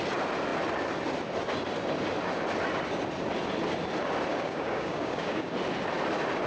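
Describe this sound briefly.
Freight cars of a mixed freight train rolling past close by: a steady rumble of steel wheels on rail with repeated clicking as the wheels cross the rail joints.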